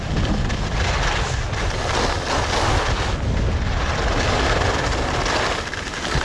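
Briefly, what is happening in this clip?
Wind buffeting the microphone of a skier's camera at speed, a steady low rumble, over skis hissing and scraping across packed, chopped-up snow, the scraping swelling and fading with each turn.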